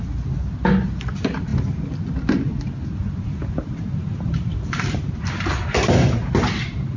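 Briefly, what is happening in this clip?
A few light knocks from plastic pails and containers being handled on a workbench.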